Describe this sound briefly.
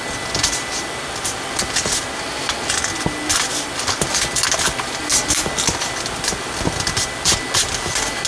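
A sheet of coloured origami paper rustling and crackling in the hands as it is folded and creased, with irregular sharp crinkles and clicks.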